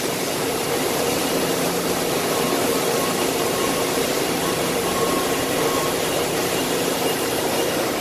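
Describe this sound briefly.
Makino A88 horizontal machining center's spindle running steadily in its warm-up program at about 1000 rpm.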